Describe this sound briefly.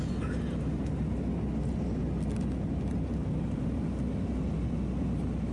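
Steady low drone inside the cabin of an Airbus A320-232 airliner in flight, from its IAE V2500 engines and the rush of air, with a few faint brief clicks.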